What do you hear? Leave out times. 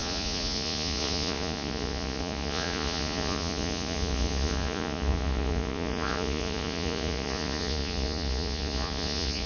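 Fiber laser cutter cutting sheet steel: a steady hiss of assist gas jetting from the cutting head, over a constant machine hum.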